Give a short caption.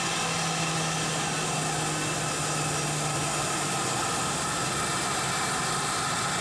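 Jet airliner engines running loud at high power.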